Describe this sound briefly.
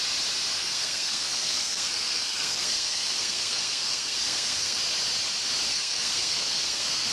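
Hand-held sandblasting gun blasting grit against a metal car window frame: a loud, steady hiss of compressed air and abrasive without a break.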